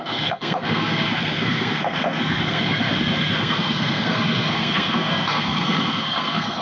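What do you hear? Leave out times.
Band sawmill running with a steady mechanical drone and a grinding rasp.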